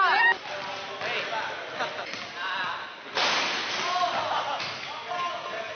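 A basketball bouncing amid people's voices, with a loud voice-like sound right at the start and a sudden hard thud a little over three seconds in.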